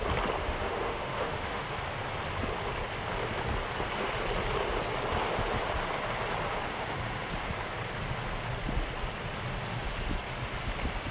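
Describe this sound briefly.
Steady, watery rushing of tyres rolling through slush on a snow-covered street, heard from a slowly moving car.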